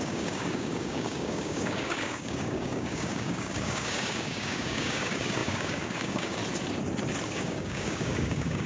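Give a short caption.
Loud, steady rush of wind buffeting a camcorder microphone while riding downhill on a snowboard, mixed with the scrape of snowboard edges over packed snow, which swells briefly now and then.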